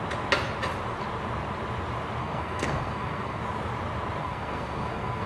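KiHa 40 diesel railcar idling at a standstill, a steady low engine hum. A sharp click comes about half a second in, with a fainter one just after.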